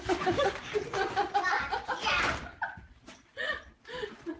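People laughing and giggling, in quick repeated pulses, dying down after about two and a half seconds, with a few shorter laughs near the end.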